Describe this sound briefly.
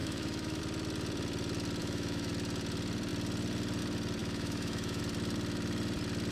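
Suzuki-engined Toro walk-behind lawn mower running steadily.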